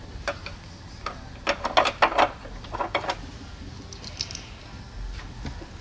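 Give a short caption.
Light clicking and clattering of hands working speaker wires and screws into a metal terminal block inside a wooden subwoofer enclosure.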